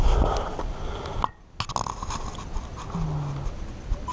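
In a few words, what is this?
footsteps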